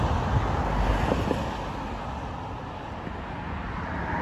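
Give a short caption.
Road traffic passing by.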